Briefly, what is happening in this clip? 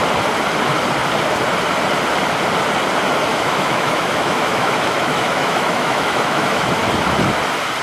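Fast, foaming water rushing out from under a corrugated metal gate, a steady, even rush of water.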